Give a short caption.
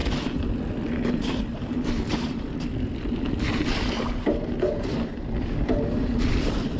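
Santa Cruz Hightower 29er mountain bike being ridden on a muddy forest trail: tyres rolling on dirt with a continuous rumble, and frequent knocks, clatters and scrapes from the bike over rough ground. The drivetrain is full of mud and grinding.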